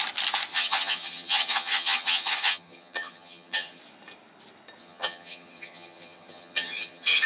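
Salt grinder being twisted over a plate, a rapid run of gritty grinding clicks for roughly the first three seconds. Then a fork tosses salad on a china plate, with scattered light clinks and scrapes that grow louder near the end.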